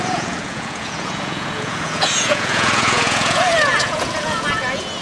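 A small engine running steadily with a regular low pulse under broad outdoor noise, with faint high gliding squeaks about three and a half seconds in.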